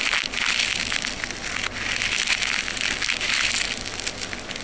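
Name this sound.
ear pick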